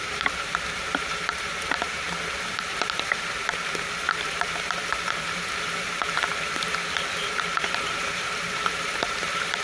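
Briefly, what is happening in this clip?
Rain falling.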